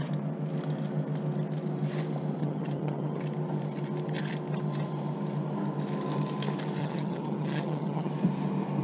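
Pontoon boat's outboard motor running with a steady low drone, with a few light clicks from fishing tackle being handled.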